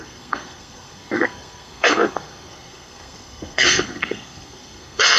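Hammer blows on a ship's hull during a repair: a series of short, sharp knocks, faint at first, then three louder strikes spaced a second and a half to two seconds apart.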